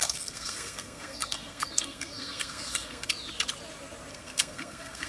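Chewing and lip-smacking from eating grilled pork ribs by hand: irregular wet clicks and smacks. Behind them, from about a second in, a high chirp that falls in pitch repeats about twice a second.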